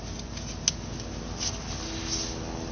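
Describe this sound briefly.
Car engine idling, heard from inside the cabin as a steady low hum, with rustling of clothes and seatbelt and a few sharp clicks as the driver shifts in his seat.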